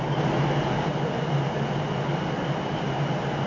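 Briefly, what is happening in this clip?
Diesel multiple units in the station: a Class 142 Pacer railbus runs in with a steady engine drone.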